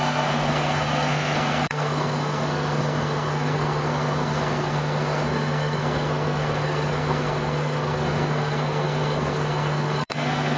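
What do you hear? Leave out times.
Steady hum of a standing train's diesel engine idling, a low droning note with higher tones over it.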